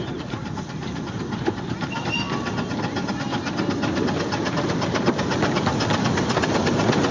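Narrow-gauge steam locomotive working a passenger train past at close range: a rapid, even beat of exhaust chuffs over hissing steam, growing louder as it draws near. Near the end the carriages run by.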